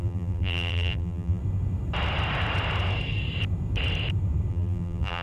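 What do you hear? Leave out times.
Steady low rumble of a tanker aircraft in flight, heard from inside the aircraft.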